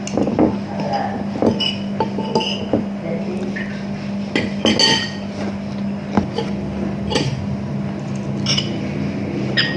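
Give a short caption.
Metal spoon and fork clinking and scraping against a ceramic plate while eating fried rice and eggs: a string of sharp, ringing clinks at irregular intervals.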